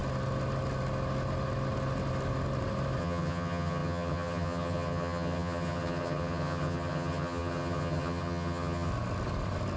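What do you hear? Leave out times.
Two-stroke engine of a 1978 John Deere Liquifire snowmobile running at a steady cruising speed, heard from on board the moving sled.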